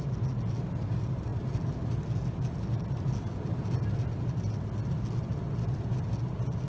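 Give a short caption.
Steady cabin noise inside a Boeing 777-200ER airliner: a constant low drone with a hiss above it, unchanging throughout.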